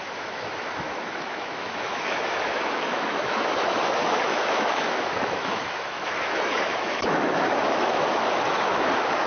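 Sea surf washing on a sandy beach, with light wind buffeting the microphone: an even rush of noise that swells and eases, growing suddenly louder about three-quarters of the way through.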